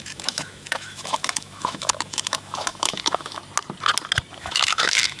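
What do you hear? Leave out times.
Thin plastic lids being pulled off frozen ice-lolly cups one after another: a quick, irregular run of plastic clicks, snaps and crinkling.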